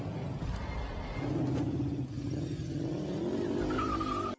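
Racing motorcycle engine revving in an edited intro mix, loud and dense, with the pitch swinging up and down. It cuts off abruptly about four seconds in, leaving faint steady tones.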